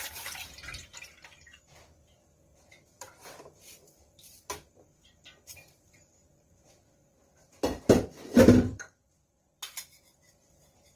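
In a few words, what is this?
pouring water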